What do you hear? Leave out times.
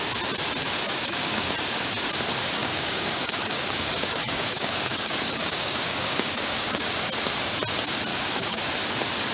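Heavy downpour falling steadily onto a flooded footpath: an even, unbroken hiss of rain.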